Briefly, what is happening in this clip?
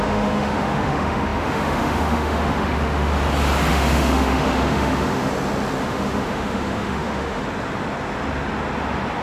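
Road traffic: the engines of vehicles running and passing, rising and falling over a steady background of traffic noise.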